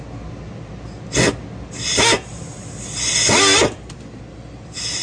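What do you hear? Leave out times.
Power drill motor giving three short trigger bursts, each spinning up and winding down.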